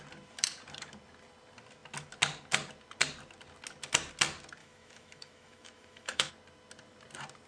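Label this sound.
toy parts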